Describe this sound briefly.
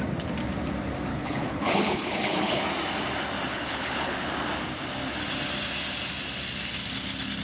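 SANY SY140C tracked excavator's diesel engine running under load, with a high hydraulic whine that swells in stretches as the boom and arm work.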